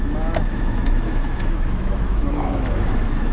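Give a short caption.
Steady Peugeot car cabin noise from the engine and road, with a few light clicks and knocks from handling inside the cabin.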